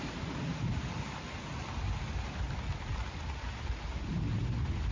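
Rain falling in a thunderstorm, with low thunder rumbling. One rumble dies away about a second in, and another builds near the end.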